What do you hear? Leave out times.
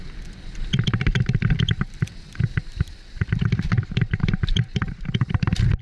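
Santa Cruz V10 downhill mountain bike running fast down a dirt trail: tyres on dirt, wind rumbling on the microphone, and many sharp rattles and knocks from the bike over bumps.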